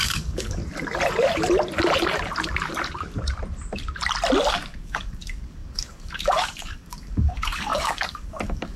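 Kayak paddle strokes in still swamp water: the blade dipping, pulling and dripping, with a splashy stroke every second or two.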